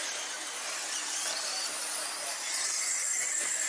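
Whine of RC stadium trucks' electric brushless motors racing on dirt, several high-pitched tones rising and falling in pitch as the drivers work the throttle.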